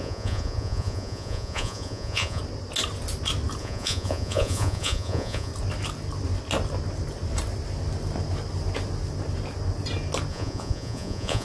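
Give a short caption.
Close-up mouth sounds of a person chewing rice and fried fish-roe fritters eaten by hand, with many short, crisp clicks and smacks scattered irregularly throughout, over a steady low hum.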